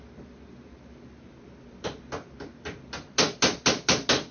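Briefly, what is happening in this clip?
A hammer tapping small tacks into wood: three taps.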